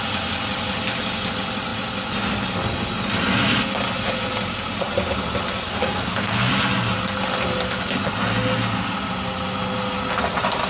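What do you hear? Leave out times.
A pickup-based roll-off bin truck's engine running steadily, under a constant wash of outdoor noise.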